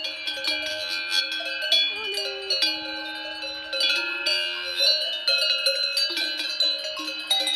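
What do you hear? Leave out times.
Many cowbells on a herd of grazing cattle ringing and clanking at once, the bells sounding at several different pitches that overlap and keep restarting as the cows move.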